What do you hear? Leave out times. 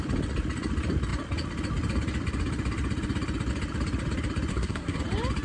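Old Mercury outboard motor running steadily in neutral out of the water, with rapid, even firing. The engine has been brought back to life after sitting unused for years.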